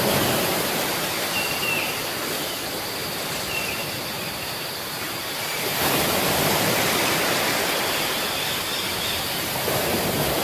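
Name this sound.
ocean waves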